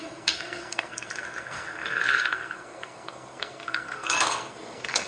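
Steel idiyappam (string hopper) press being assembled and its screw plunger turned: a few sharp metal clicks and clinks, with two longer scraping sounds of metal rubbing on metal.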